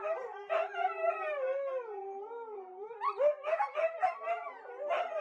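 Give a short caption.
A group of dogs, huskies among them, howling together in a long chorus of overlapping voices whose pitches rise and fall.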